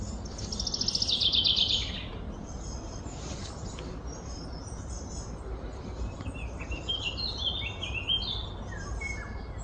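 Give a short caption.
Outdoor birds chirping and calling over a steady low background rumble.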